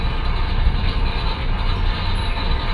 In the square outside the station